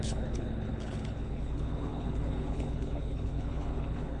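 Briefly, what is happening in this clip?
A vehicle engine idling steadily.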